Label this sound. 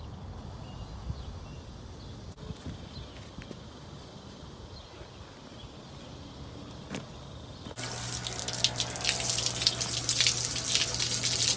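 garden hose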